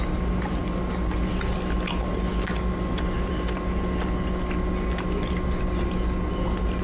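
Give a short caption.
Close-miked chewing of lobster ravioli.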